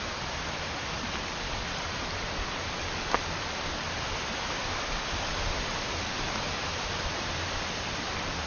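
Waterfall water rushing in an even, unbroken wash, with one small click a little before the middle.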